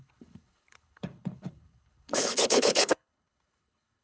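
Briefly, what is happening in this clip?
Cordless drill driving screws through an aluminium solar-panel bracket into a metal sandwich-panel roof.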